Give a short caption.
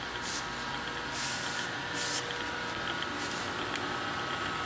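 Mori Seiki MS-850 engine lathe running at a lowered spindle speed with its carriage power feed engaged, a steady gear hum and whine with several held tones.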